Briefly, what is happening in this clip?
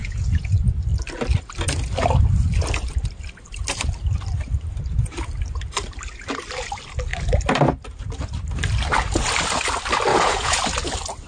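Water trickling and splashing against a small fishing boat, with a low rumble of wind on the microphone and scattered knocks.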